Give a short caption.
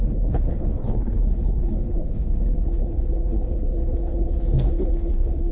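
City bus on the move: a steady low engine and road rumble.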